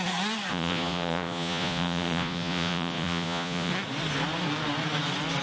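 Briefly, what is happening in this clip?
Two-stroke motocross bikes racing past, their engines revving up and down over the jumps, several engine notes overlapping and rising and falling in pitch.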